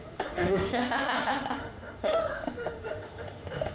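Two teenage boys laughing uncontrollably, in breathy fits that start and stop.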